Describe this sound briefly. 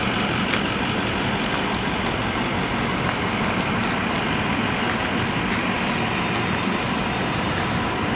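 Steady background noise: a low hum under a hiss, with a few faint clicks.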